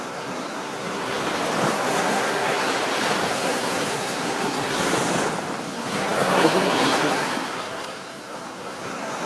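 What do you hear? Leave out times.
Ocean surf washing onto a beach.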